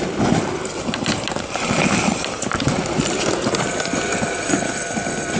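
Footsteps of several hikers on loose shale rock: stones crunching and shifting underfoot, with a few sharp clicks of rock striking rock about a second in.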